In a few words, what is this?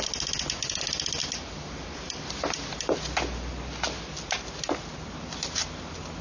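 clicks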